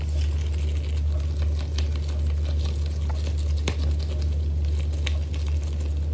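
A homemade balloon stress ball being squished and stretched in the hands: soft rubbery crinkling with scattered small clicks, over a steady low hum.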